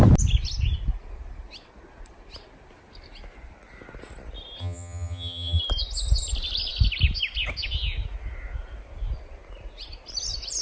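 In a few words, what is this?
wind, birds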